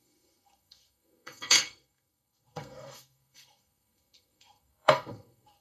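Kitchen clatter of a metal hand grater and a nonstick pot knocking on a wooden cutting board. There is a sharp clack about one and a half seconds in, a duller knock near three seconds, and a loud clunk about five seconds in as the pot is set down on the board.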